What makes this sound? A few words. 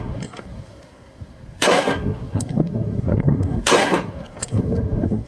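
pistol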